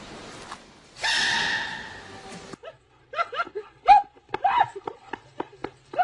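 A loud, drawn-out animal cry lasting about a second and a half that cuts off suddenly. It is followed by a small dog yipping and whining in quick, short cries, several a second.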